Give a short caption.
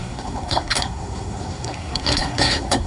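Metal washers and knurl nuts clinking and clicking as they are fitted onto the mast-step bolts of the floorboard: a dozen or so sharp, irregular clicks.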